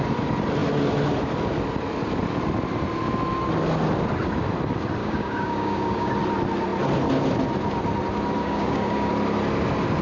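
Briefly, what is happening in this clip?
Rental race kart's engine running hard on track, heard onboard from the driver's helmet, its pitch dipping and climbing again and again through the corners, over a constant rushing noise.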